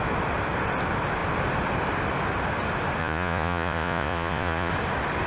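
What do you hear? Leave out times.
Big surf breaking, a steady wash of noise.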